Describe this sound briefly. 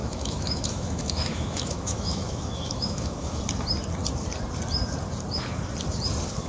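A young macaque chewing banana close by: soft, irregular wet clicks and smacks over a steady low rumble.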